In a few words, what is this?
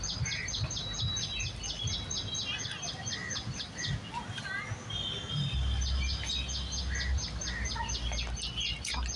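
bird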